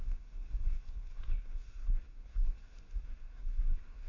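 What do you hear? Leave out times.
Uneven low rumbling of movement and wind noise on a camera carried by a Labrador retriever moving through tall dry grass, with faint brushing of grass against it.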